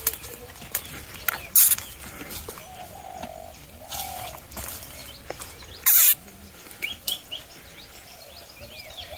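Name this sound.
forest ambience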